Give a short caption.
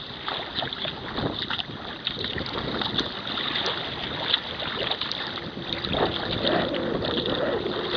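Wind buffeting the microphone over water splashing and lapping against a kayak being paddled through light wind chop, with scattered short splashes from the paddle.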